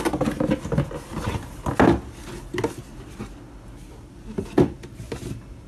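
Corrugated cardboard box being folded shut by hand: the cardboard flaps rustle and scrape, with a sharp knock about two seconds in and another near five seconds as flaps close and the box is handled.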